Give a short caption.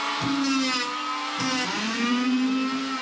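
Dremel rotary tool running at high speed with a small attachment pressed onto copper boat nails and roves to clean them up.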